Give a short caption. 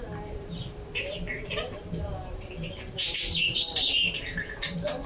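A budgerigar chirping and chattering in quick, high notes.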